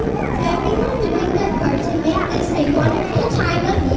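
Many children's voices chattering and calling out at once, a steady babble of kids talking over one another.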